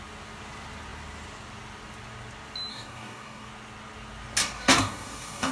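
Steady hum of a portable induction cooktop with a short high beep about two and a half seconds in, then a few sharp clatters of a pan and utensils being set down on the stone counter about four and a half seconds in.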